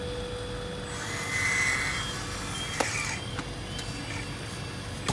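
1/14-scale RC Volvo EC360 excavator working its boom and bucket in sand: the motor and hydraulic pump whine, swelling loudest about one and a half seconds in as the loaded boom lifts. Sharp clicks come about two and a half seconds in and again near the end.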